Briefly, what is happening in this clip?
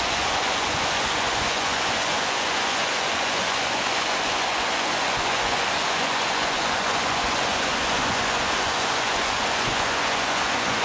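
Floodwater in a creek swollen by heavy rain, rushing and churning in fast muddy rapids: a loud, steady, unbroken rush of turbulent water.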